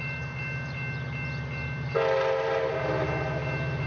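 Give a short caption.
Diesel passenger locomotive (EMD F59PHI) running with a steady engine hum.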